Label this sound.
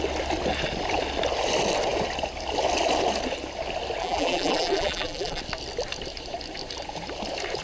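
stream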